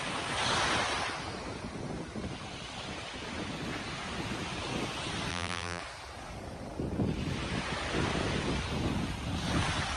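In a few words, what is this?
waves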